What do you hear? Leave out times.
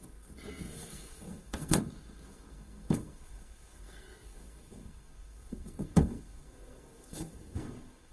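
Plastic push-in trim clips snapping out one after another as a van's rear-door trim panel is prised off the metal door: several sharp snaps at uneven gaps.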